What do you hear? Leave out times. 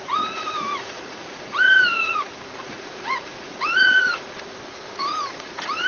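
Newborn kittens mewing while they nurse.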